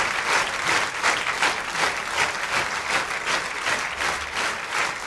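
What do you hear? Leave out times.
Audience applauding.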